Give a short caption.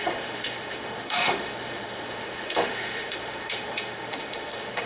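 Metal tongs clicking and scraping against a nonstick skillet as pork chops are turned in pan gravy, in scattered light clinks.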